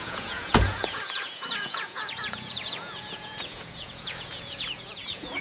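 Farmyard sounds: hens clucking among a busy chorus of short, high bird chirps. A single sharp knock comes just under a second in.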